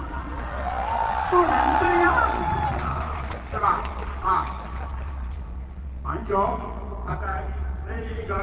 Jinan Rd., Taipei City - Protest Speech
Former deputy chief editor of the newspaper, Known writer, Witty way to ridicule the government's incompetence, Binaural recordings, Sony PCM D50 + Soundman OKM II